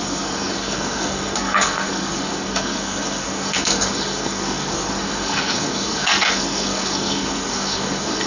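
Metal kitchen utensils and containers clinking in three short clusters about two seconds apart, the loudest about two-thirds of the way through, with a last faint clink near the end. Under them runs a steady faint hiss and a low hum.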